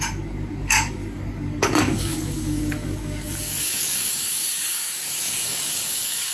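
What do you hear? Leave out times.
Metal spoon knocking and scraping against an aluminium pressure cooker as mango pieces and jaggery are stirred, about a dozen sharp clinks.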